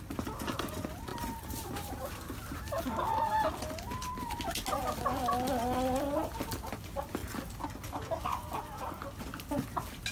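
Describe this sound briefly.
Domestic hens calling.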